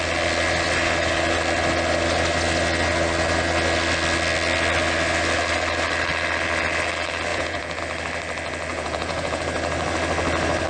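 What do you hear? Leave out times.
Crop-spraying helicopter sitting on its nurse truck with the engine and rotor running, a steady high whine over a low drone while it is reloaded.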